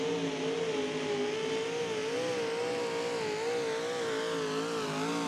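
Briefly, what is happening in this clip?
Mini rod pulling tractor engines running hard under load during pulls.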